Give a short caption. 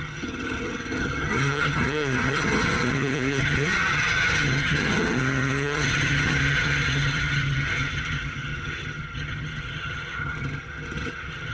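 Yamaha YZ125 two-stroke motocross engine heard from the bike itself, the revs climbing and falling again and again with the throttle and gear changes, with several hard accelerations.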